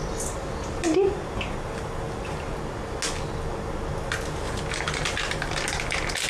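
Small clicks and light crinkling of a foil matcha packet being handled and folded shut, growing busier about five seconds in, after a few soft taps of a spoon in the powder. A short voice-like sound rises once about a second in, over a faint steady hum.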